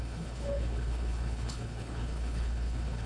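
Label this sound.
mechanical hum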